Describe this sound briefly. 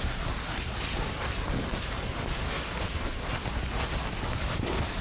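Chalkboard eraser rubbing across a blackboard, with a few light knocks.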